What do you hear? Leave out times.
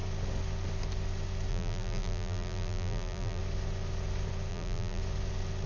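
Steady low electrical hum, a stack of evenly spaced steady tones, the background noise of a desk recording setup, with a few faint clicks.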